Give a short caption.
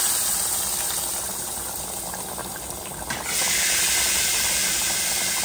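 Hot oil tempering with curry leaves sizzling as it hits a pot of liquid curry, the sizzle fading away.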